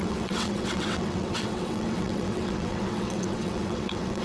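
Plastic spoon clicking against a plastic bowl twice, about half a second in and near the end, with soft eating sounds between, over a steady low hum.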